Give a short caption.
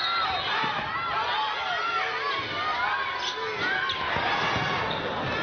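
Game sound from a basketball court: a basketball being dribbled on the hardwood floor, with short high squeaks of sneakers on the court and voices in the gym.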